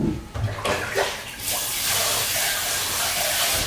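A kitchen sink tap running steadily into the sink for about two seconds and shutting off near the end, after a few knocks of items being handled at the counter.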